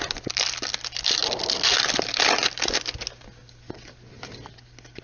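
Foil wrapper of a baseball card pack being torn open and crinkled by hand, with crackling for about three seconds. After that come fainter soft rustles as the stack of cards is handled.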